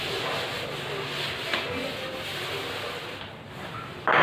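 Felt chalkboard duster scrubbing chalk writing off a chalkboard, a steady rubbing that fades out about three seconds in. A short, louder noise follows near the end.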